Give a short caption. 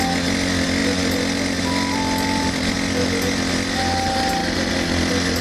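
Small two-stroke motorized-bicycle engine running at a steady cruising speed while riding.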